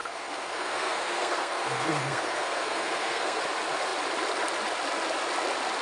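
Steady rushing of a flowing hill stream.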